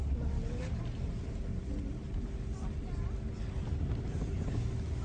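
Tour bus running along the road, heard inside the cabin: a steady low rumble of engine and road noise, with a thin steady hum joining in about one and a half seconds in.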